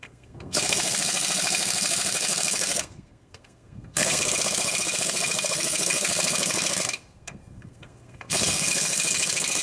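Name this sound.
impact wrench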